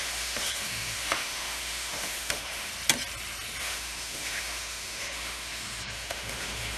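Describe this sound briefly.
Whole shrimps sizzling in melted butter in a frying pan, with occasional clicks and scrapes of a utensil stirring them.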